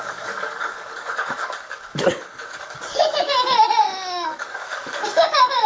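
A toddler's high-pitched belly laughs and giggles, starting about three seconds in and again near the end. Underneath, a self-destructing washing machine rattles through a laptop's small speakers, with a crash about two seconds in as it falls apart.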